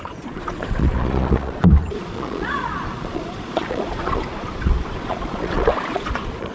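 Kayak paddle strokes: the blades dipping and splashing in calm river water, with irregular drips and swishes. A single sharp click comes about two seconds in.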